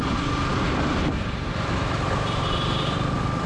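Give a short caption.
Yamaha R15's single-cylinder engine running at low city speed, heard from the bike itself.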